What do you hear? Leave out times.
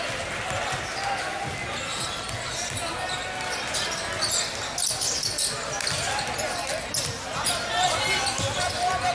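A basketball being dribbled and bouncing on a hardwood court during play, with players and spectators calling out and talking.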